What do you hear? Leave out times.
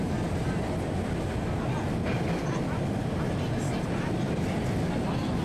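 MBTA Red Line subway train running on the rails, heard from inside the car as a steady loud rumble of wheels and motors.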